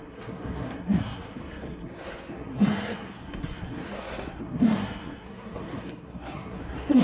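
A person breathing hard while exercising on a gym machine, with four loud exhales about two seconds apart.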